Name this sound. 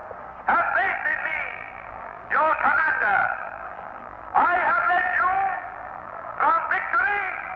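man's voice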